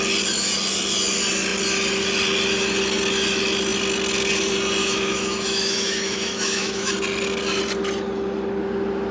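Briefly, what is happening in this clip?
Angle grinder grinding down the 6010 root bead on a steel pipe joint before the hot pass: a steady motor whine under harsh grinding noise.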